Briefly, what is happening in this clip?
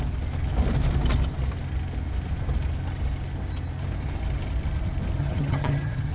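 Jeep Wrangler engine running at low speed on a rough dirt track, heard from inside the cabin, its hum swelling and easing, with occasional short knocks and rattles from the vehicle over bumps.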